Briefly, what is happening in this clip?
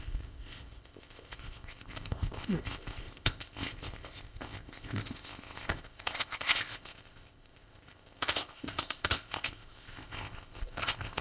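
Close-up handling noise from taking apart a rusty diecast model car: gloved hands rustling against the model, with many short clicks and scrapes of small metal and plastic parts being pried and pulled.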